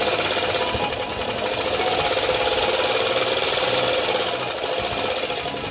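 Old sewing machine converted into a small band saw, running fast as its blade cuts through EVA foam: a steady, rapid mechanical rattle that eases off near the end.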